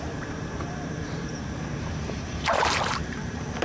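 Water splashing at the surface beside a small aluminium boat as a hooked smallmouth bass thrashes. One brief burst comes a little under three seconds in, over a low, steady rumble.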